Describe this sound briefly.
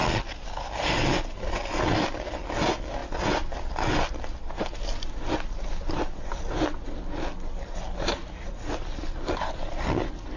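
Soft, powdery ice being bitten and chewed: a dense run of irregular crunches and scraping crackles, with louder bites now and then.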